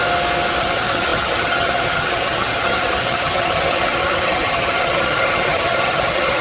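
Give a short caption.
TIG welding arc running steadily on a vertical-up root pass, a continuous hiss with a thin steady whine.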